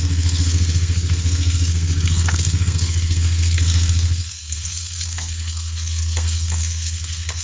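Banana fritters deep-frying in a wok of oil: a steady sizzle with small scattered crackles. Under it a loud, steady low hum drops away suddenly about four and a half seconds in.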